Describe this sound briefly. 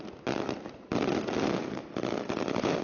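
Daylight fireworks battery: a dense, rapid barrage of bangs from many small aerial reports bursting overhead, nearly continuous, with a few brief lulls.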